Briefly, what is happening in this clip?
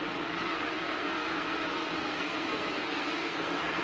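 Airmade Glide S cordless wet-mop cleaner running.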